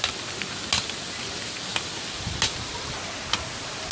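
A blunt gulok (Filipino machete) chopping at the end of a green bamboo pole rested on a rock, sharpening it to a point: sharp, separate chops, three loud ones about a second and a half apart with a few lighter strokes between.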